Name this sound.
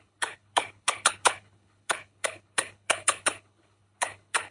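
lorikeet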